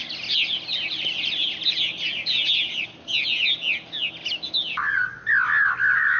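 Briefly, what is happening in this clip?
A flock of purple martins calling in flight, a dense, continuous stream of rapid chirps.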